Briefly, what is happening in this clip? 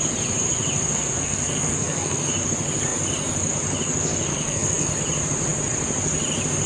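Continuous high-pitched insect drone, with a lower series of short, rapidly repeated chirps coming and going over it.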